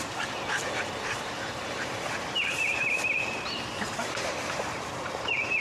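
A bird singing a short high phrase, a fluttering start that settles into a held note, repeated about every three seconds, with faint clicks and rustles between.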